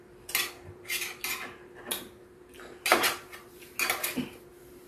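Metal chopsticks and spoon clinking and scraping against a metal compartment meal tray, in a string of light irregular clicks, the loudest a little past two and a half seconds in.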